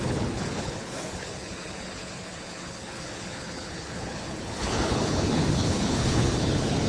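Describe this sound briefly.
Wind buffeting the microphone over the steady hum of a quadcopter fishing drone's propellers.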